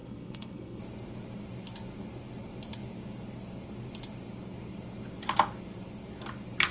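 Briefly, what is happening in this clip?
Scattered clicks of a computer mouse and keyboard over a faint steady hum.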